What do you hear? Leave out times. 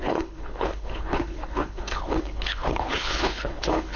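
Mouthfuls of matcha shaved ice being bitten and chewed, a close, continuous run of rapid crunches.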